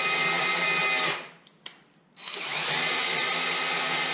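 Cordless drill turning a knee mill's knee crank through a 3D-printed hex adapter and socket, cranking the knee up or down. A steady motor whine stops about a second in, then starts again after a short pause, rising quickly to speed and running on.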